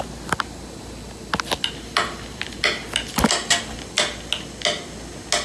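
Irregular faint clicks and ticks, about one to three a second at uneven spacing, over low room hiss.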